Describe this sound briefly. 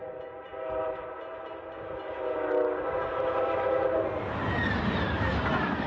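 Diesel passenger locomotive's horn sounding a long chord, growing louder as the train nears at speed.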